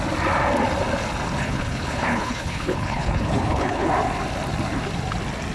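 Fish frying in a pan of oil over a wood fire, a steady sizzle, with wind rumbling on the microphone.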